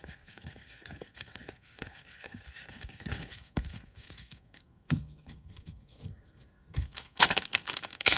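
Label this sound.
booster pack wrapper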